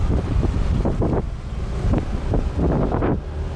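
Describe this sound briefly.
Wind buffeting the microphone of a camera on a moving motorcycle, a loud, gusty rumble.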